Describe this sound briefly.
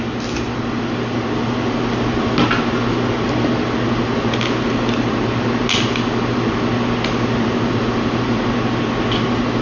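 Steady mechanical hum of a room appliance, with a few sharp clicks and taps as plastic wrapping and a metal fork are handled.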